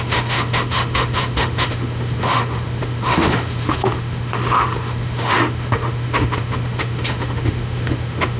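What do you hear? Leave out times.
A 5/32-inch drill bit twisted by hand through punched holes in a thick journal cover, rasping as it reams the holes wider.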